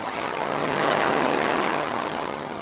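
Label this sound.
sea waves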